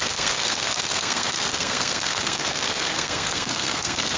Rain in a corn field, near
REC: Rode NT-2
17 November 2015, ~03:00